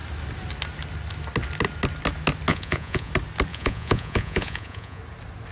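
A quick, even run of about a dozen sharp knocks, roughly four a second, lasting about three seconds.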